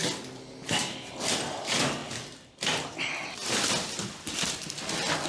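Steel sleeper-sofa (hide-a-bed) frame and bedsprings being folded back into the couch base. It makes a series of about six separate knocks, thuds and scrapes, with a brief squeak a little past halfway.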